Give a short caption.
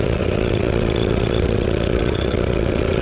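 Realtree RT200 mini bike's 196cc single-cylinder four-stroke engine running hard on a custom exhaust with its governor spring zip-tied.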